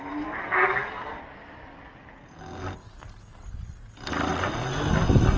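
Electric mountain bike with a sine-wave motor controller riding on pavement. A short rising motor whine comes about half a second in. From about four seconds on there is a louder rumble of the tyres and drivetrain as the bike passes close. The quiet motor is what the sine-wave controller is credited for.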